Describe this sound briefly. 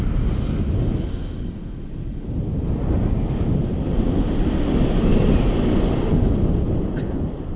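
Wind rushing over the camera microphone as a tandem paraglider flies, swelling and easing in strong surges.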